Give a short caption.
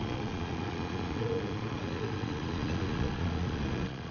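Fire engine's engine-driven water pump running steadily while supplying a hose line.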